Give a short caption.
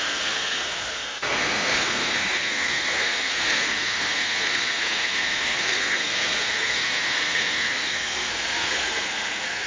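Tokaido Shinkansen high-speed trains passing.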